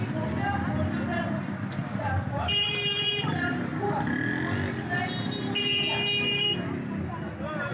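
Dense crowd chattering, with a horn tooting twice: a short blast about two and a half seconds in and a slightly longer one about five and a half seconds in.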